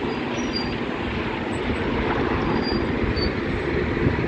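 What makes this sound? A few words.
bus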